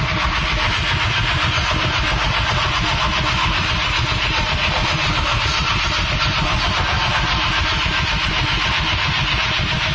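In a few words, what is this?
rumble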